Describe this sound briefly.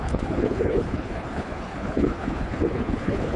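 Wind buffeting the camera's microphone: a loud, uneven rumble that rises and falls in gusts.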